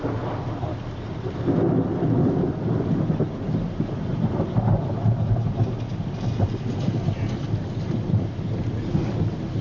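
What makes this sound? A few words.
thunder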